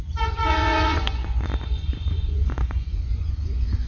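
Locomotive horn sounding once, a chord of several pitches lasting about a second, then a fainter tone and a few sharp clicks, over a steady low rumble.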